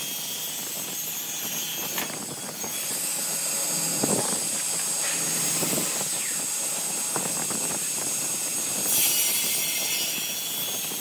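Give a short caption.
Table saw with a toothed circular blade cutting through a glued-up stack of hardwood blocks: a steady, noisy cutting hiss with a high whine, rising and falling a little in loudness as the wood is fed.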